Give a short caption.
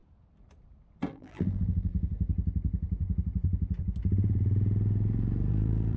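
A few knocks and clatters.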